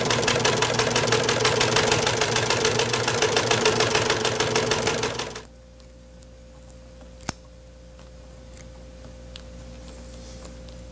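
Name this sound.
sewing machine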